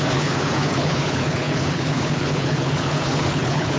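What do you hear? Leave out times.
A motor vessel under way: a steady low engine hum with a faint constant whine, under an even rushing noise that does not let up.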